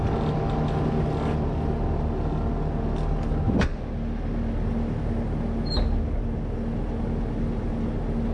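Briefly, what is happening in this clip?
Compact loader's engine running steadily with a low hum.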